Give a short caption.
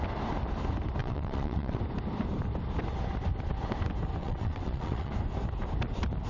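Passenger train running at speed, heard from inside the carriage: a steady loud rumble of wheels on the rails with wind buffeting the phone's microphone.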